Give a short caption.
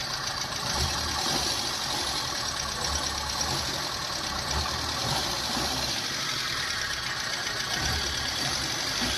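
Hyundai i10 engine running, heard from beneath the car, with a low hum that swells now and then as the accelerator is pressed. The engine is shaking on its mounts because the gearbox mount bolt is loose.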